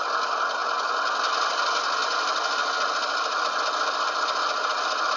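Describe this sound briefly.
HO-scale model locomotive's Tsunami2 sound decoder playing a GE GEVO diesel prime mover through its small onboard speaker, thin and without bass, being notched up in RPM.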